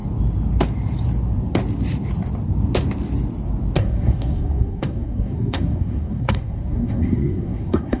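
Small three-tined hand cultivator chopping and scraping through moist, clumpy garden soil, with sharp clicks about once a second as the metal tines strike the clods. Underneath is a low steady rumble of an aircraft passing overhead.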